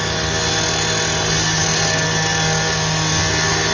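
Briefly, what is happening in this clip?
Two-stroke gas-powered rotary saw running at high speed, its blade grinding into the steel body of a garbage truck.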